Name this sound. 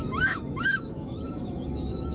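monkey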